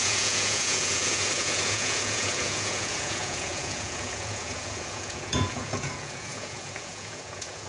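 A milk-and-water mixture hits a pan of hot fried rice, sizzling loudly and then settling into a boil that fades steadily. There are a couple of light knocks about five and a half seconds in.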